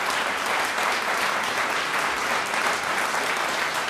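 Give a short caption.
An audience applauding, dense and steady.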